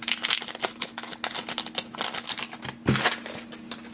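Foil booster-pack wrapper crinkling and crackling in quick little rustles as the trading cards are slid out of it, with one louder thump about three seconds in. A faint low hum runs underneath.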